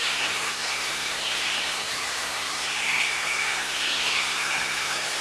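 Woodland ambience: songbirds singing now and then over a steady rushing hiss, with one sharp click near the end.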